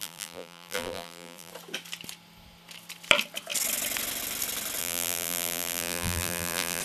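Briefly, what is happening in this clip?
Steel axe head being hand-sanded with abrasive paper on a wooden block: fast back-and-forth rasping strokes.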